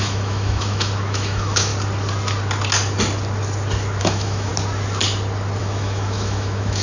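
Felt-tip markers being handled and uncapped: a handful of sharp plastic clicks and taps, the loudest about one and a half, two and a half and four and a half seconds in, over a steady low electrical hum.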